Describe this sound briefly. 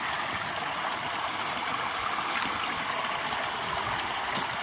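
Small stream's water trickling steadily at a beaver dam of sticks and mud.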